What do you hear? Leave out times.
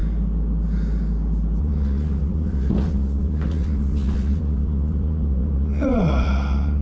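A steady low hum with a few scattered knocks.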